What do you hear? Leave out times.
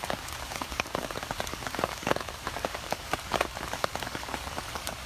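Heavy rain pattering on a tarp shelter overhead: a dense, steady patter of sharp, close drops.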